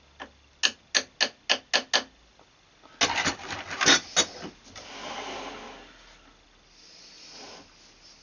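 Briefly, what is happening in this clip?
A metal workpiece being knocked into place with a series of separate knocks and taps, among them a run of five quick light taps.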